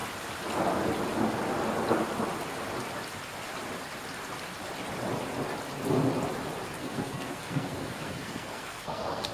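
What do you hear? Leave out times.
Steady rain falling through a thunderstorm, with rolling thunder.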